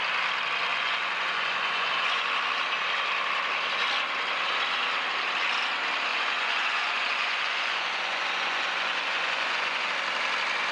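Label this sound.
tractor engine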